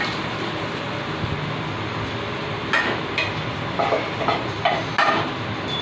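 Metal spatula scraping and knocking against a non-stick frying pan as fried mutton is tipped out of it into a steel cooking pot, with a quick run of clatters about halfway through, over a steady hiss.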